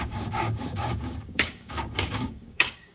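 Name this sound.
hand saw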